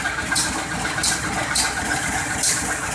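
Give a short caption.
Diesel locomotive engine idling close by, a steady low rumble.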